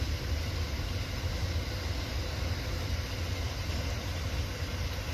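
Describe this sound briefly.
Container wagons of a freight train rolling across a steel girder bridge: a steady, heavy rumble of wheels on rail, with faint wheel squeal now and then.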